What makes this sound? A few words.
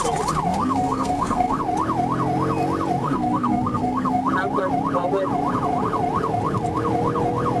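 police siren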